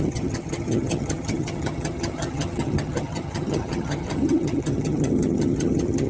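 Tractor engine idling steadily, with an even, rapid beat of about seven pulses a second.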